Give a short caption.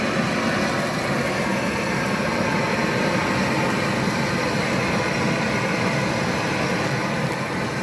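Gas weed-burner torch burning at full flame: a loud, steady rush that lights suddenly and holds without a break, dipping slightly now and then.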